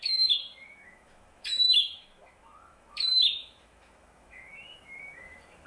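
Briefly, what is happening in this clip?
White-rumped shama singing.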